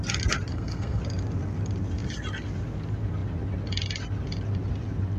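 Interior sound of a Nissan Diesel city bus with a Fuji Heavy Industries 7E body: a low, steady drone of the engine and drivetrain. Three brief high-pitched squeaks come about half a second, two, and three and a half seconds in.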